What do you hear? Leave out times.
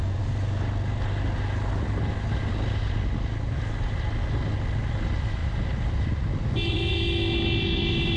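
Motorcycle riding along with a steady engine and road rumble.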